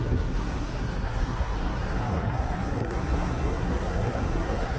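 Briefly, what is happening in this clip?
Steady wind rush buffeting the microphone of a camera on a moving car, with the car's road noise underneath.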